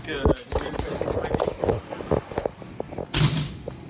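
Indistinct talking with a sharp thump about half a second in, and a short burst of rustling noise near the end, as from a handheld phone microphone being knocked and handled.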